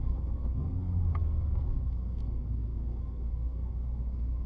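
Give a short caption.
Honda Civic's engine and road noise heard from inside the cabin, the engine note dropping as the car slows.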